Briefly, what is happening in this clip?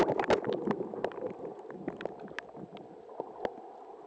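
Muffled underwater noise picked up by an underwater camera: gurgling, bubbling water with irregular knocks and clacks.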